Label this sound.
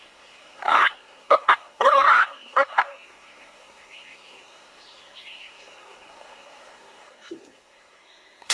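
turkey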